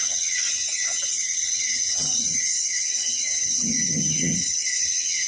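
Night chorus of tropical forest insects: a steady high-pitched buzz, with a short falling chirp repeating about twice a second. Occasional low rustling from movement about the boat comes through underneath.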